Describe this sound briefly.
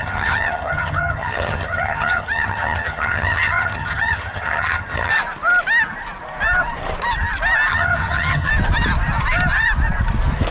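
A large flock of snow geese calling overhead: a dense, unbroken chorus of many overlapping short, high honks.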